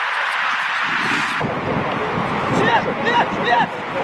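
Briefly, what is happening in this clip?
Footballers shouting to each other on the pitch, heard from a distance.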